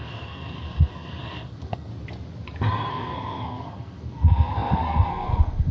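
Breathing in and out through a snorkel tube: three separate airy breaths, each lasting about a second. Low bumps join in from about four and a half seconds in.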